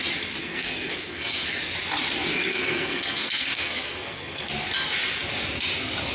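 Metal parts and wiring being handled at an electrical breaker panel: light scraping and rattling with a few sharp clicks, the loudest about three and a half seconds in and again near six seconds.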